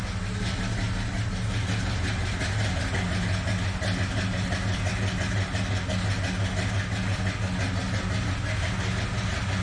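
1970 Chevy pickup's big-block V8 idling steadily, just started. It has light valve-train noise that the owner puts down to a lifter issue or a valve out of adjustment.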